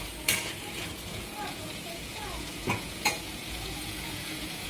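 Tomatoes, onions and green chillies sizzling in oil in a nonstick pan on high flame, about half cooked, with a steel spoon stirring through them. A few sharp clicks of the spoon against the pan, two near the start and two around three seconds in.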